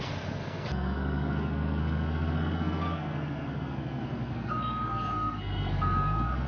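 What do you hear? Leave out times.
Dresser motor grader's diesel engine running under load, its pitch rising and falling with the throttle.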